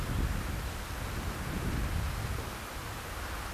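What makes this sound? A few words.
wind noise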